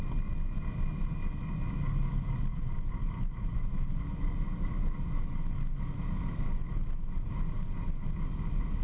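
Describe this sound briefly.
Side-by-side UTV engine running as it drives along a gravel road, a steady loud drone mixed with tyre noise.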